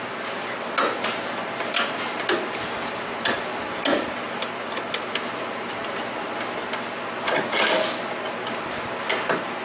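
Irregular sharp plastic clicks and knocks, about eight of them with the loudest near the end, as the plastic inner cover of a Magic Chef microwave oven door is pressed and snapped back into place.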